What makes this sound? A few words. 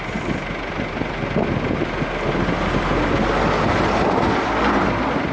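heavy machinery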